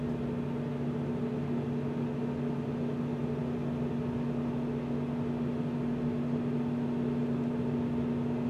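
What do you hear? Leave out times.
Over-the-range microwave oven running with a steady, unchanging hum.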